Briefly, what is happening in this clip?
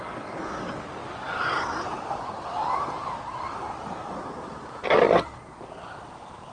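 Electric radio-controlled cars running on a dirt track, their motors and tyres on the dirt swelling and fading several times as they pass near.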